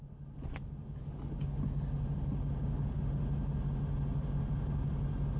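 Car engine idling, a steady low hum and rumble heard inside the cabin, with a few faint clicks.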